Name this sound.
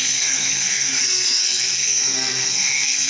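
angle grinder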